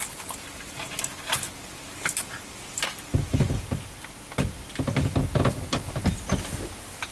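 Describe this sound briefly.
Scattered small plastic clicks and taps as the clock spring's wires are fed through the steering wheel.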